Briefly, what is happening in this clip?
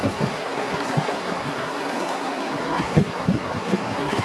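Feet wading through shallow seawater, making small irregular splashes over a steady rush of wind and lapping water.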